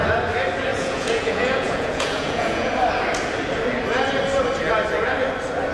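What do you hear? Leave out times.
Many voices talking and calling out at once in a large hall, with occasional thuds.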